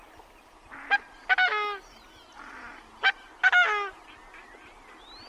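Coscoroba swan calling twice, each call a short sharp note followed by a longer, richer note that falls in pitch at its end: the 'coscoroo' call that gives the bird its name.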